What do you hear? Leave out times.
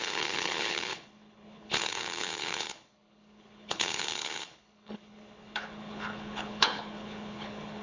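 MIG welder striking a series of tack welds on steel.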